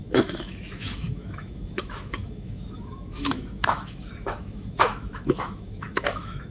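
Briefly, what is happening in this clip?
Scattered sharp clicks and short rustles.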